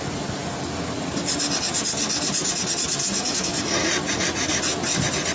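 Red felt-tip permanent marker scribbling on paper, shading in a circle: faint, fast scratching of quick back-and-forth strokes, starting about a second in.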